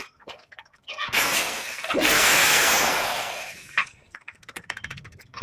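A handheld power tool runs for about two and a half seconds, starting about a second in and fading out, with scattered knocks and taps of carpentry work around it.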